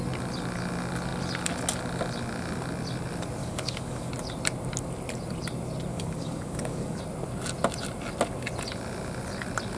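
A cat crunching dry kibble from a plastic bowl: a scatter of small, sharp crunches, with two slightly louder clicks about seven and a half seconds in. A steady low hum runs underneath.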